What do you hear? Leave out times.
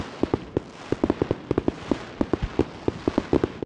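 New Year's fireworks and firecrackers: separate sharp bangs and cracks at irregular intervals.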